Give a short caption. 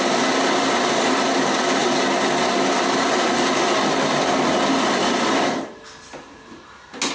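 Electric dough-beating machine running steadily as it beats boiled rice-flour dough for bánh canh, its motor making a loud, even drone.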